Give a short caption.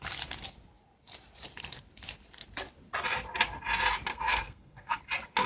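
Hands handling cardboard box pieces and a small plastic bag of spare ear tips.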